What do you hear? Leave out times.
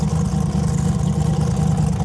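Steve Morris-built V8 of a drag-racing streetcar idling loudly and steadily through its open rear exhaust outlets.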